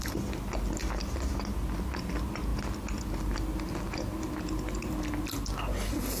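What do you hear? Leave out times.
Close-miked biting and chewing of a chocolate-coated ice cream bar with nuts: the hard chocolate shell cracks in many small, sharp crunches.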